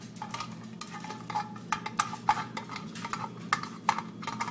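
Light, irregular metallic clicks and taps of a hand tool working the nut on the underside of an old metal lamp base, loosening it.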